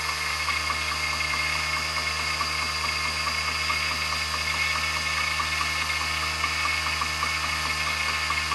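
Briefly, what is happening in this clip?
Small electric drive motor of a walking cube robot, powered from an 8.4 V supply, running continuously with a steady whirring whine and a low hum underneath.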